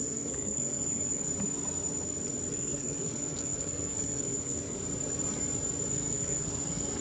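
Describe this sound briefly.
Insects droning with one unbroken high-pitched tone.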